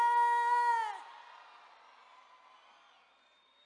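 A woman's singing voice holding one long high note without accompaniment, bending down and breaking off about a second in, then a fading, much quieter tail of crowd and stage echo.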